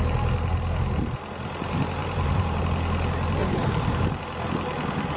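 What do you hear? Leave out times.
Mack semi truck's diesel engine idling steadily.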